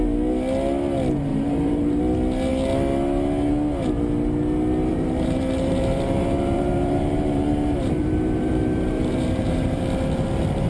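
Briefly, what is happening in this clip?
Porsche 918 Spyder's V8 engine at full-throttle acceleration.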